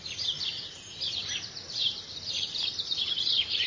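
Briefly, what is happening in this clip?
A dense chorus of songbirds chirping and trilling, many calls overlapping.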